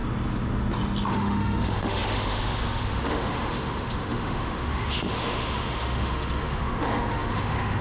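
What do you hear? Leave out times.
Tennis balls struck by racquets and bouncing on an indoor hard court during two rallies.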